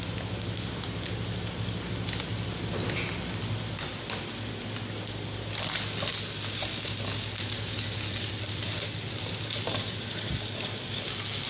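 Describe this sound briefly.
Cubes of charque (salted dried beef) frying in coconut oil in a pan: a steady sizzle with scattered crackles.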